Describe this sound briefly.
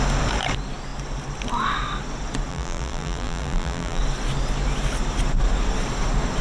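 Outdoor background of insects chirping steadily.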